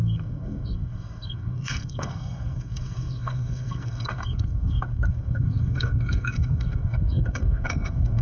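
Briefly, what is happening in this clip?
Scattered light metallic clicks and scrapes of steel binding wire being twisted with pliers around a wooden tool handle.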